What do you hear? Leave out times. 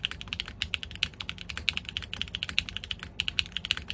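Continuous typing on a custom mechanical keyboard: a polycarbonate GAF 910 PC case, O-ring (gummy o-ring) mount, aluminium plate, factory-lubed Strawberry Wine V2 switches and GMK keycaps, with Sarokeys BCP switches on the spacebar, backspace, enter and shift.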